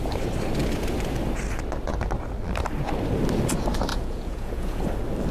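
A page of a hardcover picture book being turned and handled: a few soft papery clicks and rustles over a steady low hum.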